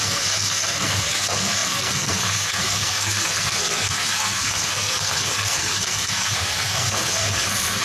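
Chana dal and banana flower vadas deep-frying in hot oil: a faint, steady sizzle.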